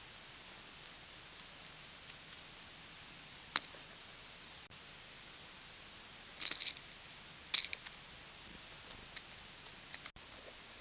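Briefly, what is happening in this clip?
Crows cawing.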